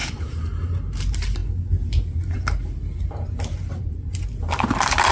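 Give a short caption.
A few light taps and clicks of cards being handled.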